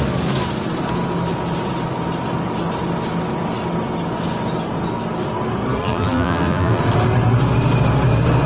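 Scania CityWide LF 18 articulated bus's natural-gas engine heard from inside the cabin while driving, a steady drone. About five and a half seconds in it pulls harder, rising in pitch and getting louder for a few seconds.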